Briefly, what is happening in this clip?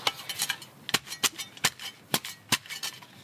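Folding shovel digging into soft soil: repeated sharp chops of the metal blade into the ground, with scraping and brief metallic clinks.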